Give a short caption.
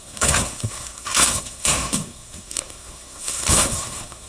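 Papers and pages being handled on a pulpit lectern.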